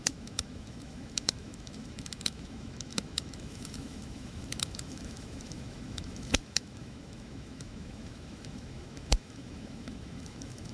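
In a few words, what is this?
salmon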